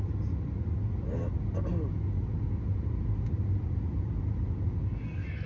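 Steady low rumble of an airliner cabin in flight, with a faint voice briefly heard about a second in.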